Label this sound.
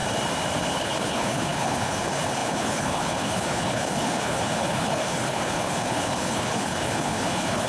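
jet engine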